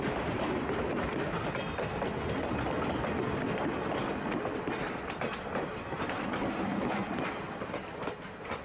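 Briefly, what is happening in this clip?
Passenger cars of a train rolling past close by, their wheels clicking rhythmically over rail joints, the sound fading as the train draws away.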